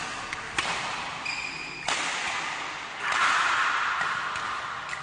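Badminton doubles rally on an indoor court: several sharp racket strikes on the shuttlecock and a brief shoe squeak on the court floor. A broad noise of spectators grows louder about three seconds in.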